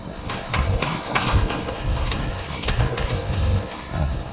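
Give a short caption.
Metal flag snaps and halyard clinking against a metal flagpole as the flag is worked on the pole.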